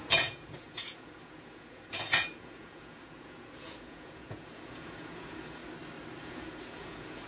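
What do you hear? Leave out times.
Stainless steel dishes in a steel sink.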